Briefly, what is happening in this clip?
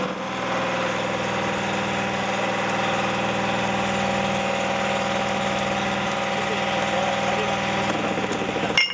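Excavator-mounted hydraulic core drill boring into rock with water flushing: a steady, high-pitched grinding hiss.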